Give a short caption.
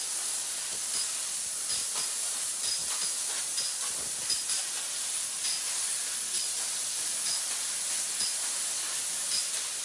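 Laser cutting machine cutting sheet steel.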